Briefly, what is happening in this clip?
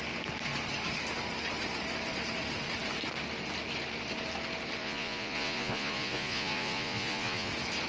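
Heavy rain falling steadily, with a few sharp clicks standing out above the even hiss.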